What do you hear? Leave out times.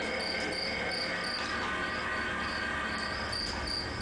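Crickets chirping in an even, repeating rhythm, a night-time insect chorus from a nature documentary soundtrack played through a television speaker.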